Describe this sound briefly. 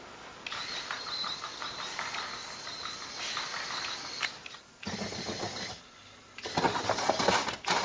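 Small robot's electric motors whirring in short bursts as its shell segments and legs move.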